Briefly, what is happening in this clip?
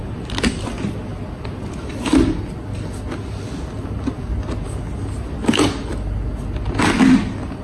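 Sharp plastic clicks and clacks from an LS2 FF900 Valiant II modular helmet as its visor and flip-back chin bar are moved and snapped into place. The clicks are spread out, some in quick pairs.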